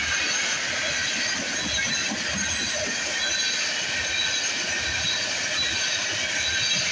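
Freight train of tank cars rolling past: a steady rumble and rattle of steel wheels on the rails, with a faint high wheel squeal throughout.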